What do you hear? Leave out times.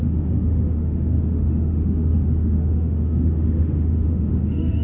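Steady, loud rumble of an airliner's jet engines and airflow, heard inside the cabin during the climb after takeoff, with a faint steady whine above it.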